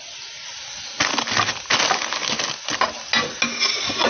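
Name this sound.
wok stirring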